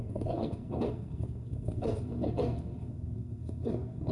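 Foam darts being pushed one by one into a Nerf Rampage's 25-dart drum magazine: faint soft clicks and scrapes, about six, at uneven intervals.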